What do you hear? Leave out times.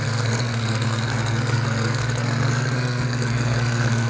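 Small quadcopter's motors and propellers running with a steady buzzing whine, heard through its onboard camera's microphone, with a constant hiss over it.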